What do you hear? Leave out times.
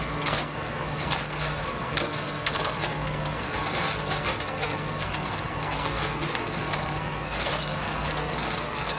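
Cemex ready-mix concrete truck's mixer drum turning, with a constant gritty crunching and clattering from the concrete churning inside, over a low hum of the drum drive that comes and goes.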